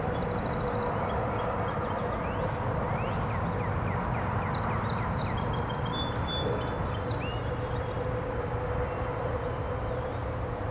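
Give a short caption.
Birds calling.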